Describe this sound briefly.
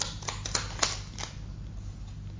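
Tarot cards being handled as a card is drawn from the deck and laid down on the table.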